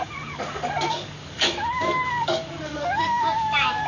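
Newborn puppies whining and squeaking while they nurse: several high, drawn-out cries, each under a second, one after another.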